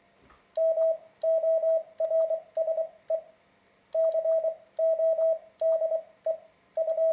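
Morse code sent by hand on a telegraph key, heard as a steady single-pitch beep keyed in dits and dahs, with a faint click at each keystroke. The characters come in two runs separated by a short pause a little before the middle.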